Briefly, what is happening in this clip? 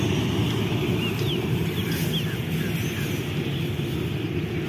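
A truck's engine running steadily and fading slowly as it draws away.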